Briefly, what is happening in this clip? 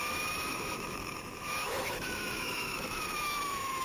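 Radio-controlled OFNA buggy's motor whining as it drives, its pitch rising and falling with the throttle over a hiss of tyres and wind on the onboard camera.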